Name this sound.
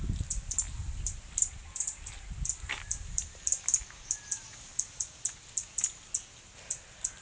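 rooster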